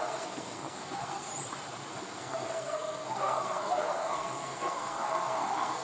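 Forest ambience: a steady high-pitched insect drone over a low, even hiss.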